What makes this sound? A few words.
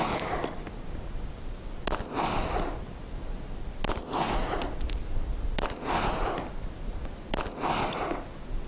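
pistol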